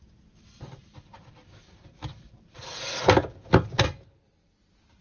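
A plastic cover being handled and pressed into place over an opening in a wooden cabinet floor. There is a scraping rub, then three sharp knocks within about a second.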